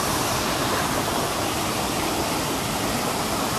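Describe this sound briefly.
Steady rush of river water tumbling over rock cascades and rapids.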